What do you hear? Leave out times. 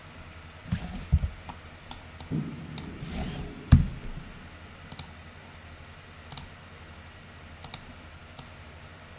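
Computer mouse clicks, irregular and scattered, with a few duller thumps among them.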